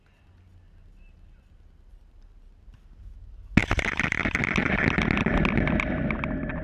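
A sudden loud bang about three and a half seconds in as something strikes the wire-mesh fence the camera is clamped to, jolting the camera. The fence and camera mount then keep rattling and ringing loudly, with rapid clicks.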